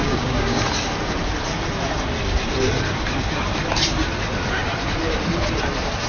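Pencil scratching on a loose sheet of paper as a portrait is sketched and shaded, with a few sharper strokes, over a steady background hiss.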